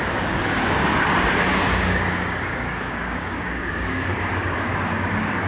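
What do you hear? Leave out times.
Emergency vehicles driving past one after another: engine and tyre noise swells and fades as each passes, several times over.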